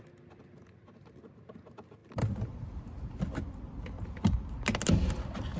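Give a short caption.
Scattered clicks and knocks of hands and tools working on plastic car dashboard trim.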